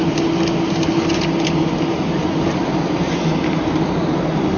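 Cabin noise of an Airbus A319-111 taxiing after landing: its CFM56-5B engines at idle and the cabin air system give a steady hum with one steady low tone, and a few faint ticks.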